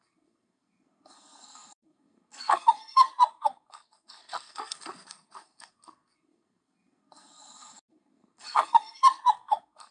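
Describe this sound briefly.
A sleeping cat snoring in a slow, regular cycle.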